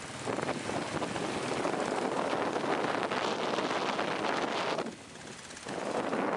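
Wind buffeting the microphone of a moving motorcycle, with the bike's engine running underneath. The rushing dies down for about half a second a little before the end, then returns.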